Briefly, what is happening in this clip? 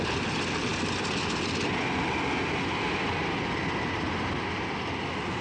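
Yanmar AW70 rice combine harvester running steadily under load: its diesel engine and threshing machinery make a continuous mechanical drone.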